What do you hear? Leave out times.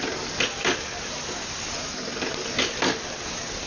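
Motor-driven Lego Technic jumping robot.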